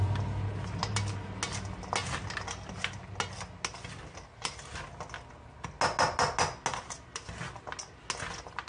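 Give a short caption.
Chopped chicken being mixed in a stainless steel bowl: scraping and light clinks against the metal.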